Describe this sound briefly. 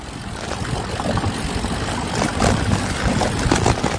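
Wind buffeting the microphone and the tyre and drivetrain noise of a road bike rolling downhill.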